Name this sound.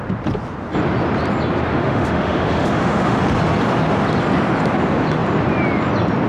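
traffic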